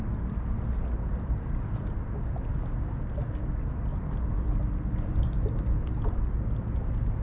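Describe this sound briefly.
Wind and water noise around a small open fishing skiff: a steady low rumble with water lapping and a few faint scattered ticks.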